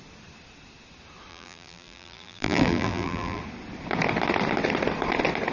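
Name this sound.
fireworks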